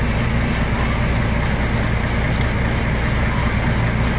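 Self-propelled sugar beet cleaner-loader running steadily while loading: a low diesel drone under the even rattle of its pickup and elevator conveyor carrying beets up into a truck trailer. There is one brief sharp tick about halfway through.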